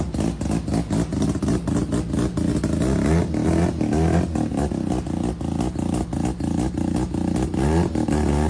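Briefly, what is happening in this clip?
Classic Volkswagen Beetle engine, run with the engine lid propped open, revving as the car pulls away and drives off. Its pitch rises and falls with several revs.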